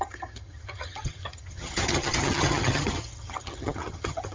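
Hens clucking softly while they peck at feed. About two seconds in comes a loud rustling burst lasting about a second.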